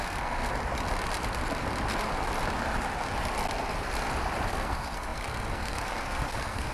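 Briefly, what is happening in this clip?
Wind buffeting a helmet-mounted camera's microphone while riding a bicycle, a loud, steady rumbling rush with no break.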